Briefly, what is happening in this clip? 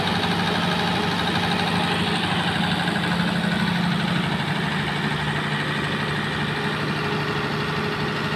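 Ashok Leyland diesel generator set running steadily.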